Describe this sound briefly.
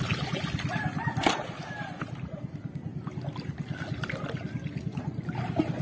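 Shallow seawater splashing and sloshing as a man wades and hauls a rope, net and oyster cluster out of the water, in two spells of splashing.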